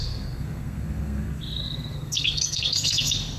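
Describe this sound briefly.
European goldfinch singing: repeated phrases of rapid twittering and trills broken by short pauses and brief clear whistled notes.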